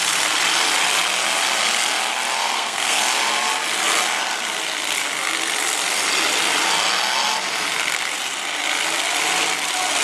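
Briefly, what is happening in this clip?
Many demolition derby cars' engines running at once, revving up and down in overlapping, wavering pitches as the cars manoeuvre and push into one another.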